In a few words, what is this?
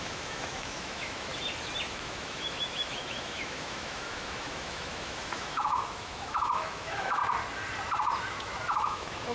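bird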